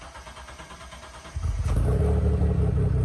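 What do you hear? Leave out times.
1994 Dodge Stealth R/T Twin Turbo's twin-turbo V6 cold-starting through a Tanabe Hyper Medallion Touring cat-back exhaust.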